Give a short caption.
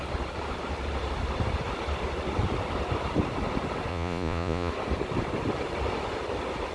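Container freight train rolling past: a steady rumble of wagon wheels running on the rails.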